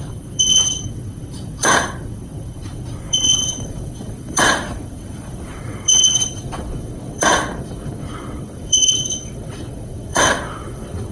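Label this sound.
studio strobe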